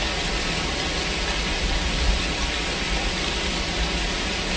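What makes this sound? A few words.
masking noise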